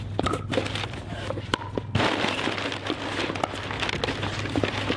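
Brown kraft packing paper crinkling and rustling as it is pulled out of a cardboard shipping box, starting about two seconds in. A few sharp clicks come before it.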